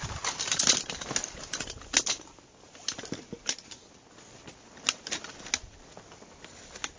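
Aluminium shock-corded poles of a folding camp chair frame clicking and rattling as they are unfolded and snapped into the hub, with fabric rustling at the start. The clicks are sharp and irregular.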